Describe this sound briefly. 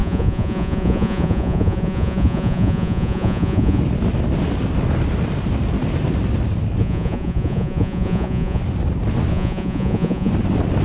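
Steady wind rushing over the microphone of a vehicle driving at speed on a highway, with the low rumble of the road mixed in.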